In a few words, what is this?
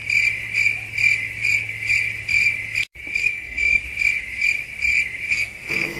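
crickets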